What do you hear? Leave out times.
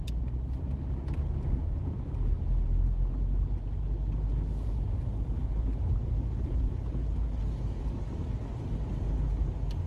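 Car moving through rain, heard from inside the cabin: a steady low rumble of engine and tyres on a wet road.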